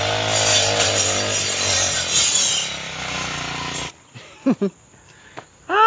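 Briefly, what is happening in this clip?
Backpack four-stroke brush cutter running under load, its revs rising and falling as the round toothed saw blade slashes through leafy weeds and stems.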